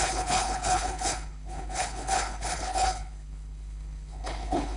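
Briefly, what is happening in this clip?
Thin-kerf Japanese hand saw cutting down the sides of finger (box) joints in a board held in a vise: quick, even back-and-forth strokes, with several brief pauses between cuts.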